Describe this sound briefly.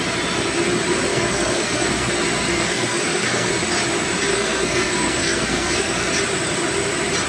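Steady, loud machinery drone of a pump room.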